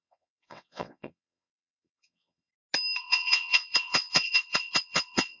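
Small metal bell rung rapidly, about five strikes a second for some two and a half seconds, then left ringing out as it fades. A few soft taps come about a second in.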